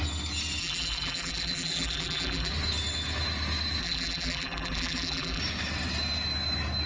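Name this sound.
train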